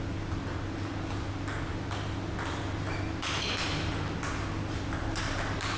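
Table tennis rally: the ball clicking sharply off the bats and the table in a quick, irregular run of hits, loudest about three and a half seconds in, over a steady low hum.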